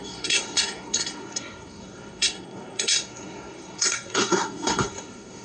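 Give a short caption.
Metal spoon and fork clinking and scraping against a ceramic plate: a string of sharp, irregular clicks.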